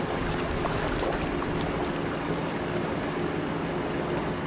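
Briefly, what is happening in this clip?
Steady hum of marine diesel engines from a tugboat working a container ship, several fixed tones over a wash of water and wind noise.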